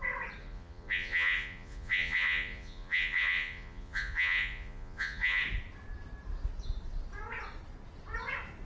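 An animal calling over and over, about one short call a second; the first six calls are loud and the later ones fainter.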